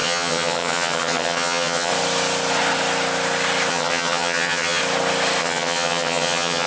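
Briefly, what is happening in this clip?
Gas-engine pressure washer running steadily while its wand blasts a hissing jet of water onto a car's front bumper and paint.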